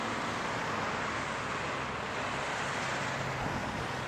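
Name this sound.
traffic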